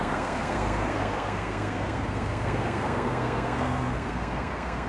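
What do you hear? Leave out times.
Motor traffic and vehicle engines.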